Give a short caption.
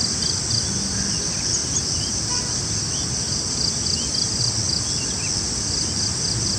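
Insects trilling in a steady, high-pitched chorus, a fast continuous pulsing that never lets up, with a low rumble underneath.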